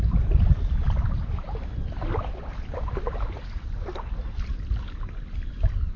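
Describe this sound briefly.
Wind rumbling on the microphone over water sloshing, with a few faint short calls in between.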